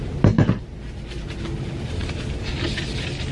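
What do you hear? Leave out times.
Desk handling sounds: two sharp knocks on the desk.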